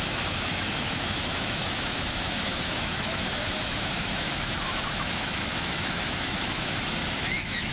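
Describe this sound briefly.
Steady rush of ocean surf breaking on the beach, with heavy low rumble from wind on the microphone.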